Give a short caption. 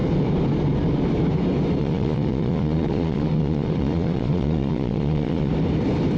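Steady cabin noise of an Airbus A320 in descent, heard inside the cabin: an even, low rush of jet engines and airflow at a constant level.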